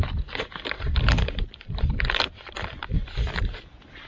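Plastic salt bag crinkling and crackling in irregular bursts as it is pressed and wrapped by hand around a drainage pipe joint, with low handling thumps.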